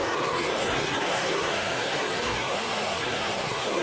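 Steady hiss of outdoor background noise with a faint low hum underneath; nothing sudden happens.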